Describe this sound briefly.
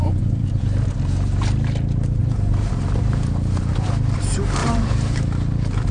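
Steady low drone of a Zastava Yugo's engine and running gear heard from inside the small car's cabin, with a few clicks and knocks over it.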